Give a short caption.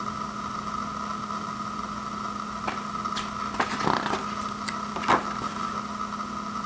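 Pages of a thin paper comic book being turned by hand.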